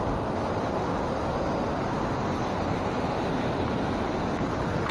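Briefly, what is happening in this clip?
Steady rushing of a fast-flowing hill stream.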